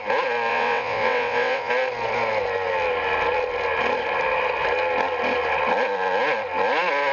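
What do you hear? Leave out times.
Honda CR125 dirt bike's two-stroke single-cylinder engine running hard on a trail, its pitch rising and falling continually with the throttle and gear changes.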